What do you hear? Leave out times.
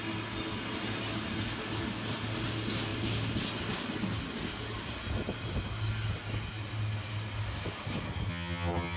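Intermodal container wagons of a freight train rolling past steadily, their wheels knocking over the rail joints.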